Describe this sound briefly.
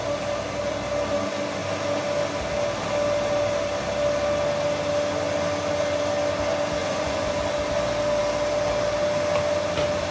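A 1,680-watt countertop blender blending a jug of ice, coffee and milk into a frappe. Its motor runs at one steady pitch.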